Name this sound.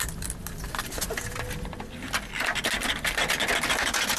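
sheet metal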